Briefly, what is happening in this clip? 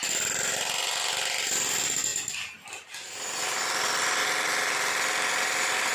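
16 kg demolition breaker hammering into a concrete ceiling slab.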